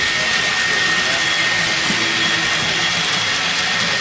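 HO-scale model trains running on the layout: a steady whirring hiss of small metal wheels rolling on the track, with a faint high, even whine from the locomotive motors.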